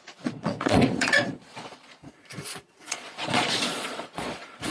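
A house door being opened: a heavy thump about a second in and a few knocks, a sharp click a couple of seconds later, then scuffing as someone steps through.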